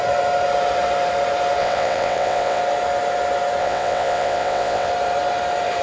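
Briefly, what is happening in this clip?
Handheld hair dryer running steadily, blowing air with a constant whine over the rush of air, drying a wet dog's coat after a bath.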